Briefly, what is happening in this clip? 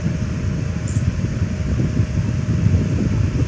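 Steady rushing noise of moving air, with a low fluttering rumble of air buffeting the microphone.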